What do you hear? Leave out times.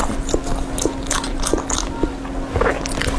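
A person biting into and chewing a flaky, crisp-skinned pastry roll: crackly crunches throughout.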